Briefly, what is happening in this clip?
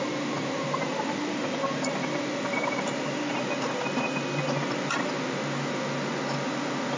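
Computer mouse clicking a few times over a steady background hiss and low hum.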